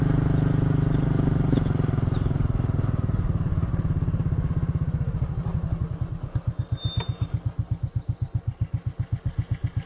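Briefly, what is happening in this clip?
Motorcycle engine running steadily.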